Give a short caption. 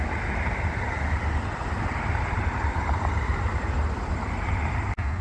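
Cars passing on the road below, their tyre noise swelling and fading, over a steady low rumble.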